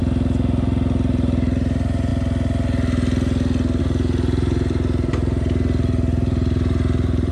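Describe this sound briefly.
Yamaha sport quad engine running steadily at an even pitch while riding along a dirt trail, heard from the rider's seat.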